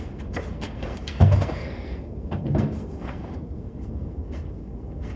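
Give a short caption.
A few scattered clunks and knocks.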